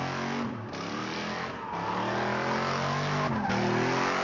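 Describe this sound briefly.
Car engine revving hard as it spins donuts.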